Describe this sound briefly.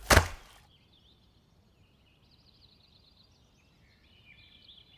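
Wet plastic bags crinkling and rustling around a large raw sturgeon, with dripping water.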